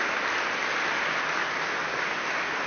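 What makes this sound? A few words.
applause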